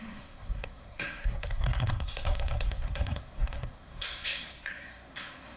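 Forks and knives clicking and scraping on dinner plates, with a rapid run of clicks and dull knocks between about one and a half and three and a half seconds in.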